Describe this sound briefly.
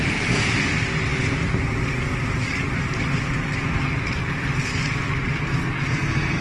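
Small waves washing up onto a sandy beach and drawing back.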